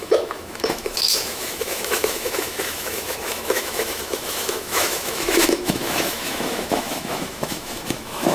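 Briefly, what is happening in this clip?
Hands rubbing, pushing and stretching a wool felt hat hood over a hat block: faint handling and friction noise of the felt, with scattered small clicks and knocks.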